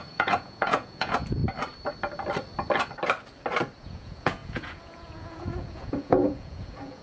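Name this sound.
hammer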